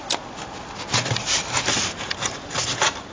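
Hands working at the plastic cover and clips of an under-bonnet fuse box, trying to pry it open: scattered irregular plastic clicks and scrapes.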